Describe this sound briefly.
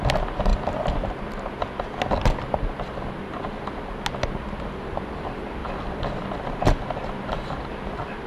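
Small battery-powered robot car driving across a tiled floor, its DC gear motors running as a steady noisy hum, with scattered clicks and knocks throughout.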